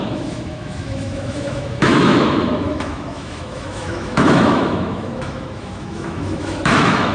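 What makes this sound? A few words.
breakfall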